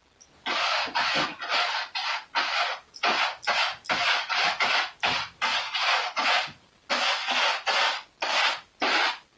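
A paintbrush dragged in quick strokes across a canvas, its bristles scraping through acrylic paint, about two strokes a second, with a short pause near the start and another around seven seconds in.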